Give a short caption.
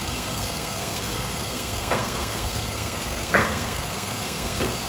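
Pan of black-eyed beans sizzling steadily on the stove, with a few sharp knocks over it.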